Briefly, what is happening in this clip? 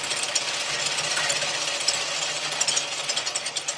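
Foot-pedalled W.F. & John Barnes No. 5 velocipede lathe running, its treadle cranks, flywheel, leather belt and spindle making a fast, steady mechanical clatter.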